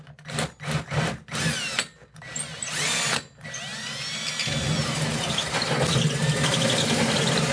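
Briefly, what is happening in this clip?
Ridgid cordless drill turning a hole saw into a fiberglass shower wall: a few short stop-start bursts of drilling.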